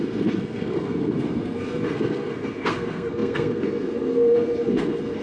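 Container freight train rolling past: a steady rumble of wagons with the wheels clacking over rail joints every so often.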